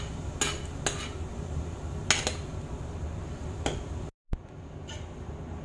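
Steel ladle clinking against a metal cooking pan while thin cooked toor dal is stirred into cooked fenugreek leaves. There is a handful of sharp clinks at first, then a brief cut in the sound about four and a half seconds in, followed by a few fainter clinks.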